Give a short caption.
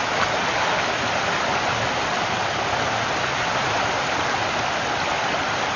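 Outdoor ambience: a steady rushing hiss.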